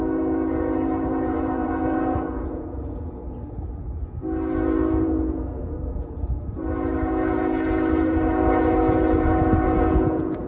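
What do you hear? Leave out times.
Air horn of an approaching CN freight train's lead locomotive, a GE ES44AC, sounding a chord of several tones in three blasts: a long one, a short one.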